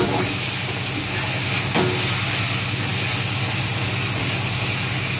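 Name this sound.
frying pan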